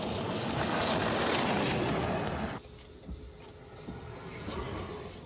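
Heavy wind and rain noise on an outdoor microphone during a tornado. About two and a half seconds in, it cuts abruptly to the inside of a vehicle: quieter rumbling vehicle noise with a faint steady hum and rain on the windshield.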